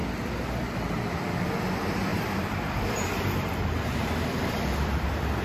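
Road traffic on a city street: vehicles passing with a steady low rumble, growing a little louder near the end as a heavy lorry drives by.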